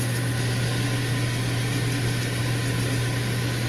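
Steady low hum with an even hiss over it, unchanging throughout, with no distinct knocks or clatter.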